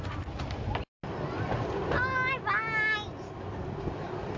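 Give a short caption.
Electric tram running along its rails, a steady low rumble of wheels and running gear heard from the open upper deck.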